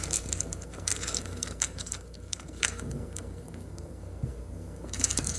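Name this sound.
beads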